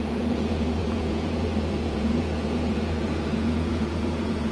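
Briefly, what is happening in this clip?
Portable DVD player's disc drive spinning a loaded disc, a steady low whirring hum as it reads the disc before playback.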